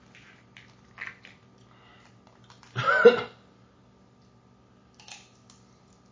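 A person eating boiled crawfish: faint clicks as the shells are handled and pulled apart, and one loud, short mouth sound about two and a half seconds in as a crawfish is brought to the mouth, over a faint steady hum.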